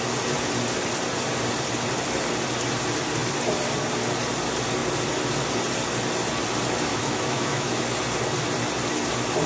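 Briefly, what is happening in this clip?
Top-loading washing machine running, its tub turning the wet laundry: a steady motor hum with water noise.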